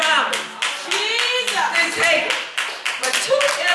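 Hand clapping in a quick, steady rhythm, about four claps a second, with a woman's raised voice over it.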